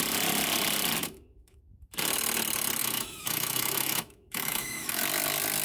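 Cordless impact wrench hammering on a rusted alternator bolt. It runs in about five bursts of roughly a second each, with short pauses between trigger pulls.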